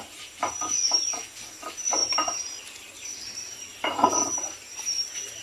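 A bird chirping faintly, one short high note repeated about every second, over scattered soft clicks and taps.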